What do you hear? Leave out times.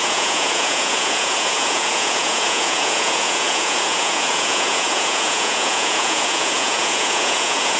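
Mountain creek rushing over rocks in small whitewater cascades: a loud, steady hiss of running water.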